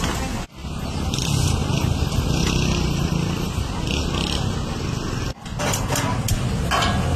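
Outdoor street ambience: traffic noise and voices in the background, broken twice by brief sudden dropouts. A few sharp clicks come near the end.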